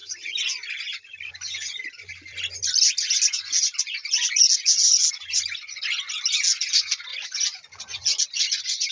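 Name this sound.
budgerigar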